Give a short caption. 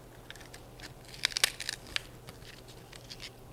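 Leek being cut into small pieces with a kitchen knife held in the hands: irregular crisp snips and snaps.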